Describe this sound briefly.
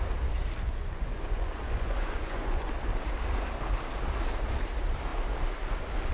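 Wind buffeting an action camera's microphone over surf washing against sea rocks, one steady rush of noise.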